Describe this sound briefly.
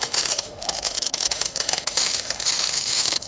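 Ice crackling and crinkling as a body freezes over, a dense run of fine high clicks that swells and thins several times.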